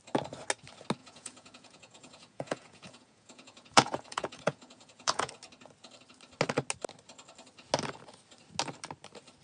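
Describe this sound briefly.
Irregular sharp clinks and taps of hard items being handled and set down: glazed ceramic pet bowls knocking as they are stacked, and metal cat-food tins clinking together.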